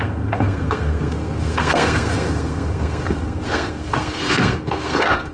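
A front door being handled: its metal lever handle and latch click, and the door knocks as it is opened and pushed shut, in a string of separate clicks and knocks, the loudest about one and a half seconds in and twice more near the end.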